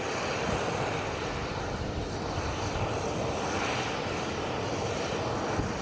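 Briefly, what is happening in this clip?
Rear-mounted turbofan engines of a twin-jet business jet running loud as it taxis on the runway, a steady rush of engine noise.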